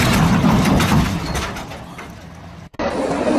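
A truck-mounted crane's truck engine running with some sharp knocks, fading away; about two and a half seconds in it cuts off abruptly to a steady rush of engine and wind noise as a pickup slides through loose sand.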